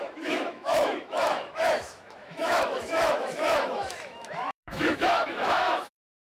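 Football players shouting together in unison, loud rhythmic bursts of men's voices, with a brief dropout about four and a half seconds in. It cuts off suddenly about six seconds in.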